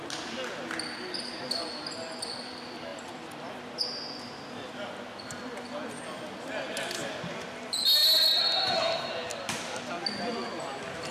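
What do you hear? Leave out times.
Basketball play on a hardwood gym floor: a ball bouncing and sneakers squeaking, echoing in a large hall, with players' voices shouting.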